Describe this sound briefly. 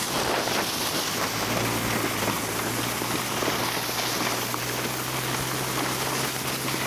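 A plastic truck bed liner towed fast over snow, sliding and scraping with a steady rushing hiss of snow and ice spraying against it. A steady low drone from the towing ATV's engine sits underneath.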